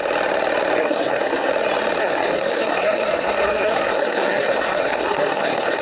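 A small motor running steadily: an unchanging mechanical whirr with a fine, rapid flutter.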